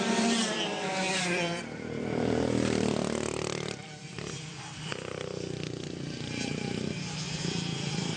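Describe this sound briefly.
A pack of two-stroke racing kart engines running, first in a steady low drone.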